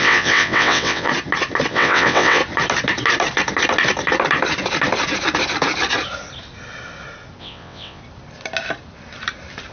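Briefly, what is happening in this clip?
A fire roll of cotton and rust powder being rolled hard between two wooden boards.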